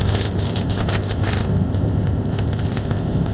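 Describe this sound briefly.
Packaging on a sealed 2018 Topps Tier One baseball card box crinkling and crackling as it is opened, in many irregular small crackles, over a steady low hum.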